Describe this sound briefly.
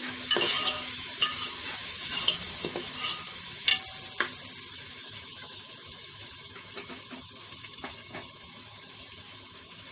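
Onions and garlic paste sizzling in hot oil in a metal pot.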